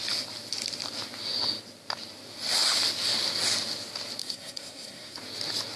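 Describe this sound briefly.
A heap of fried pork cracklings being stirred and tossed, a dry rustling patter of small pieces that swells in several bursts, with a few small clicks between them.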